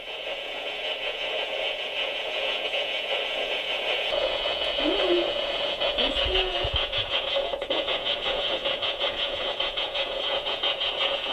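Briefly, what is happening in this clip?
Spirit box radio scanner sweeping through stations.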